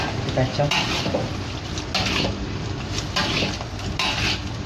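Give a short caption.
Rice vermicelli stirred into simmering broth in a wok: a steady bubbling hiss.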